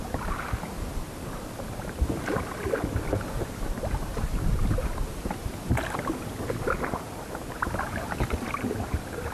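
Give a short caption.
Rowing an inflatable boat: oars dipping and swishing through the water in irregular strokes, with a few sharp knocks from the oars.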